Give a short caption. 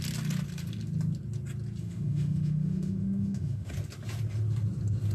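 Plastic packets of groceries crackling and rustling as they are handled and lifted out of a cardboard box.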